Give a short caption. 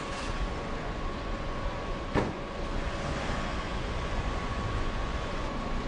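A car door shutting with a sharp knock.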